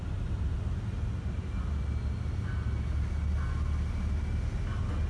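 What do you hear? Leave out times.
High-speed catamaran ferry's engines running hard as it pulls away from the berth.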